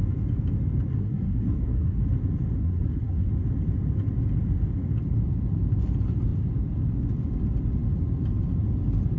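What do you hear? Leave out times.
Steady low rumble of a jet airliner's engines and cabin noise while taxiing, heard from inside the passenger cabin, with a faint steady tone above it.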